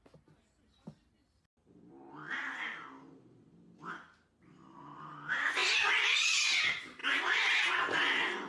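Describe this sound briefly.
A cat yowling in a standoff with another cat.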